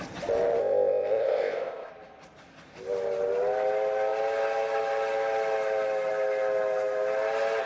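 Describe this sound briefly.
Steam whistle of an R class 4-6-4 Hudson steam locomotive, several notes sounding together.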